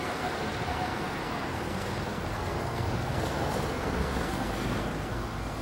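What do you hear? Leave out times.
Iyotetsu Moha 2100-series tram No. 2102 running away over the junction tracks.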